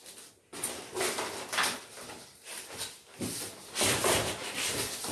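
Large cardboard carton being opened by hand: its flaps are pulled back and the packing inside handled, in uneven scrapes, rustles and knocks.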